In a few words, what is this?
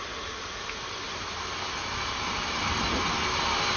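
steam locomotive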